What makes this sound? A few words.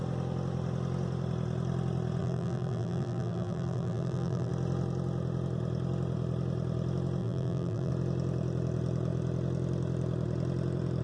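motorcycle exhaust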